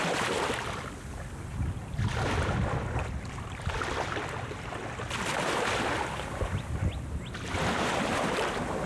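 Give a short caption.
Small waves lapping onto a sandy beach.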